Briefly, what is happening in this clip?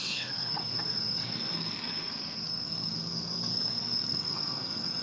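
Autumn insects chirring in one steady high trill throughout.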